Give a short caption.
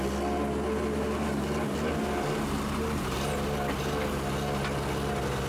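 Heavy diesel engines of a loaded three-axle dump truck and an excavator running steadily.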